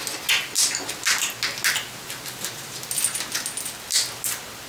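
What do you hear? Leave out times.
Cooked crab cluster shells crackling and snapping in irregular clicks as they are picked apart by hand, with close-up chewing and mouth sounds.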